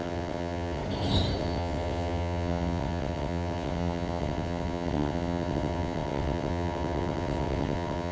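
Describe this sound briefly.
Inside an electric commuter train's carriage.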